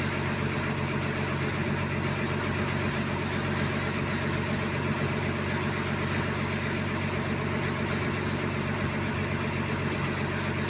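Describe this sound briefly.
A boat's engine running steadily, heard from on board, with a constant low hum and no change in speed.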